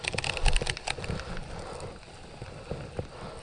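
Baitcasting reel on a cast: a sharp click as the spool is freed, then about a second of fast crackly ticking as line pays out. After that comes quieter rustling of the rod and reel being handled.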